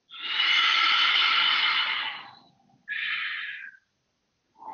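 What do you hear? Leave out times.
Slow, audible Ujjayi breathing, air hissing through a narrowed throat. About five breaths come with silent gaps between.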